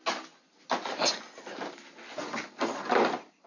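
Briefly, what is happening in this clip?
A dog rummaging and shifting about in its dog bed among a blanket and toys: irregular rustling and shuffling.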